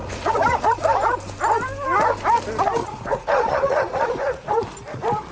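A pack of dogs barking and yelping, many short barks overlapping rapidly.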